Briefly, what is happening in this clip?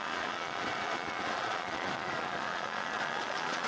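Off-road vehicle's engine running as it drives over sand trails.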